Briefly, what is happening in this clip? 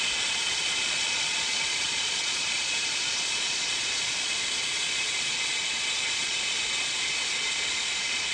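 Hilti DD 200 diamond core drill running steadily with a 27 cm core bit cutting into a wall: a high motor whine over a grinding hiss.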